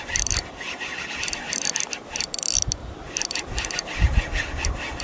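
Spinning fishing reel clicking and rattling in irregular runs while a sea bass is played on the line. The reel is noisy because it was dropped in the water. A few dull handling thumps come about four seconds in.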